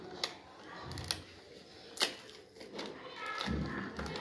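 Cardboard packaging being pried and peeled open by hand, with rustling and a few sharp clicks, the sharpest about half a second, a second and a quarter, and two seconds in.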